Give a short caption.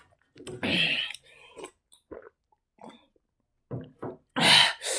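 Close-miked eating sounds.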